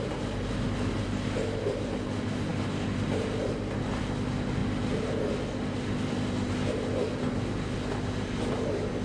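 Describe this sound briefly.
Tobacco packing machine running steadily, a dense mechanical noise over a steady hum.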